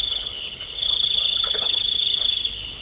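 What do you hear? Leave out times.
Night insects trilling steadily at a high pitch.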